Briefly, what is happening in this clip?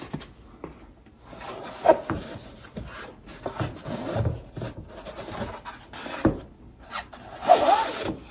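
Paper rustling and sliding as an accordion-fold book of handmade paper is folded shut by hand, with scattered soft knocks and taps of its board covers and box on the table.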